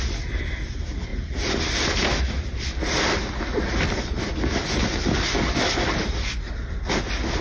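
Fabric rustling and rubbing, uneven, with a few soft thumps, as a pillow insert is pushed into a fabric pillow cover.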